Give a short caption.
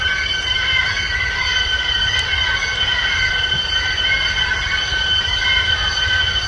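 Steady, high-pitched drone of forest insects.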